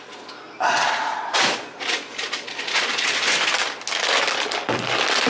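Clear plastic bag crinkling and rustling as the sneakers inside it are handled. It starts about half a second in, with one sharper crackle shortly after.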